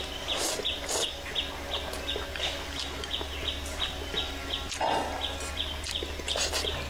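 A woman slurping and chewing noodles close to the microphone, a few sudden wet mouth noises, the loudest about halfway through, over a bird chirping steadily about three times a second.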